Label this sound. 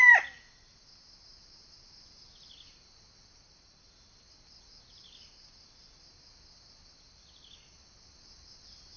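rooster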